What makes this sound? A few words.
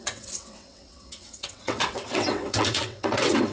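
dishes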